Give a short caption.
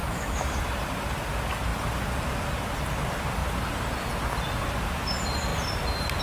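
Outdoor ambience of steady light rain hissing.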